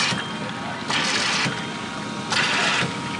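Carbonated soda pouring from a self-serve soda fountain nozzle into a paper cup in three short spurts, each under a second, as the pour button is pressed and released.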